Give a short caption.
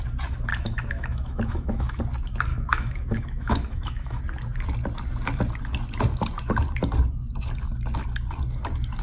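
Wire whisk beating a thin buttermilk batter in a bowl: fast, irregular wet clicks and taps of the wires against the bowl and through the liquid.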